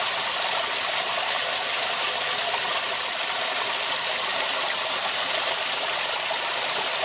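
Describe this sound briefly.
Small waterfall of several thin streams spilling over mossy rocks and splashing into a pool.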